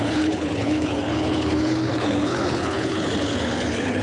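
Square-body Chevrolet pro stock 4x4 pulling truck's engine running at a steady, fairly high speed, its pitch wavering slightly as the truck creeps forward.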